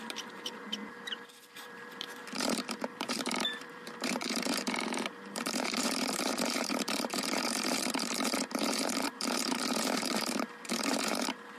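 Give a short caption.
Typing on a mechanical keyboard.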